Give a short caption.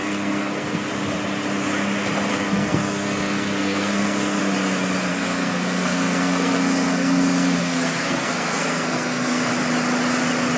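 A boat engine running steadily, its hum slowly dropping in pitch, over a constant wash of wind and water noise.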